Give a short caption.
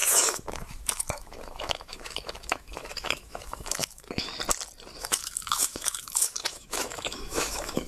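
Close-miked eating sounds: biting into and chewing rumali roti wrapped around tandoori momos, a steady run of wet chewing with many sharp clicky bites.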